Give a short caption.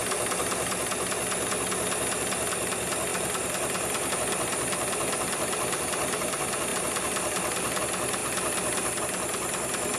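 HIGHTEX 7273 CNC automatic industrial pattern sewing machine running steadily, its needle stitching a pattern into a heavy webbing strap for a sling. A fast, even clatter of needle strokes with a steady high whine above it.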